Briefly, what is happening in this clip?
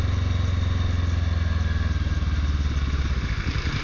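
Kawasaki ER-6n's parallel-twin engine under way, heard from the rider's seat and muffled by a waterproof camera case.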